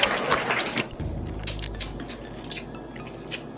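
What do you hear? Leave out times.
Close mouth sounds of biting and chewing corn on the cob from a seafood boil: irregular wet smacks and sharp clicks.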